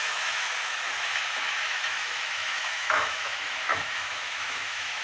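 Vegetables sizzling in hot ghee in a pressure cooker as cauliflower is added and stirred with a wooden spatula. Two short knocks of the spatula against the pot come about two and a half and three and a half seconds in.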